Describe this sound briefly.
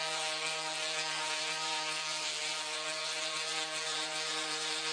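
Electric random orbital sander running steadily on a car's steel roof and hood panel: a constant motor hum with the hiss of the sanding disc on the metal as the paint is taken down to bare steel.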